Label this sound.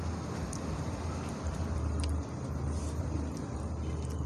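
vehicle engine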